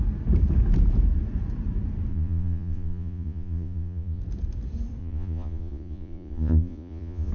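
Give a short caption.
Car driving, with a steady low road and engine rumble heard from inside the cabin.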